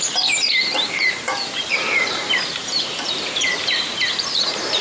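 Small songbirds chirping, faint: many short high notes, most of them dropping in pitch, one after another. Two faint clicks come in the first second and a half.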